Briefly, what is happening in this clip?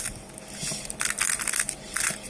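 Plastic hollow-lattice 3x3 puzzle cube being twisted by hand: an irregular run of quick plastic clicks and clacks in several clusters.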